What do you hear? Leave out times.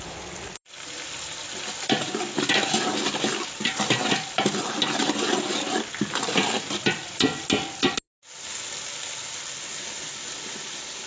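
Chicken pieces frying in hot ghee in a pot.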